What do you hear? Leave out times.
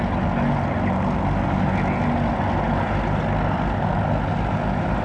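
Sikorsky S-92A helicopter running on the ground.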